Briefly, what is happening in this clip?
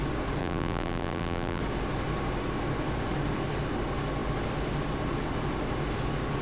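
Gleaner F combine shelling corn, heard from inside the cab: a loud, steady machine noise from the engine, threshing cylinder and corn head, with a steady high whine running through it.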